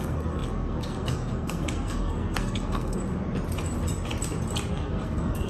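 Heavy metal rings and bracelets jangling and clicking in a string of small irregular clicks as a bare hand mixes and scoops rice and chicken on a plate.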